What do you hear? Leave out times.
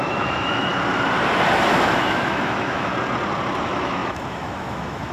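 An emergency vehicle siren wailing, its pitch sweeping up and down, heard in two stretches over steady road traffic.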